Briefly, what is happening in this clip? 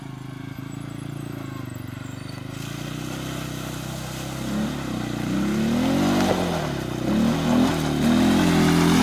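ATV engine running on a rough dirt trail, mixed with a dense noisy rush.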